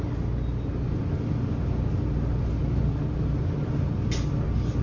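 Steady low background hum, with a brief sharp rustle or click about four seconds in and a fainter one just after.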